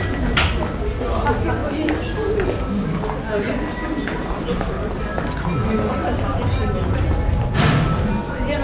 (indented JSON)
{
  "title": "Altstadt, Bremen, Deutschland - bremen, böttcherstraße, carillion house",
  "date": "2012-06-13 16:00:00",
  "description": "Inside a small street walking on front of the carillion house. The sound of the hourly bell play and the conversations of tourists and visitors watching the spectacle.\nsoundmap d - social ambiences and topographic field recordings",
  "latitude": "53.07",
  "longitude": "8.81",
  "altitude": "15",
  "timezone": "Europe/Berlin"
}